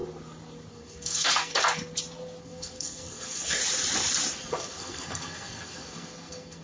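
Gravel tipped from a Komatsu PC200 excavator bucket into a steel dump-truck bed: a few sharp clanks about a second in, then a rushing pour lasting under a second, over the steady hum of the excavator's diesel engine.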